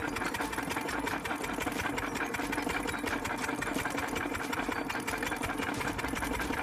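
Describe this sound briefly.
Single-cylinder stationary diesel irrigation engine running steadily, a fast, even chugging of firing strokes, with its exhaust feeding into a balloon tied over the pipe. The footage is played at double speed, which makes the beat faster than normal.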